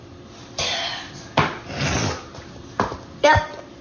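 A person handling a phone on a floor after push-ups: two sharp knocks about a second and a half apart, with breathy rustling noise between them, and a short vocal grunt near the end.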